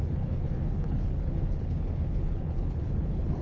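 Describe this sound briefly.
Diesel engine of a Mack Granite plow truck droning steadily under load while plowing snow.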